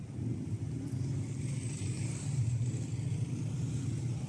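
Road traffic at a city intersection: cars and motorcycles pulling away and passing, a steady low engine rumble with tyre hiss that grows louder about half a second to a second in.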